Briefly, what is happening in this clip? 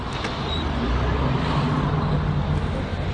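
A road vehicle's engine running, with traffic noise.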